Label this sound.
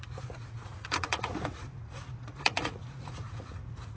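plastic fan ties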